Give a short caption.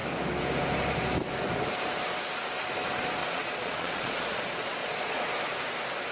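Heavy hurricane rain and wind rushing steadily.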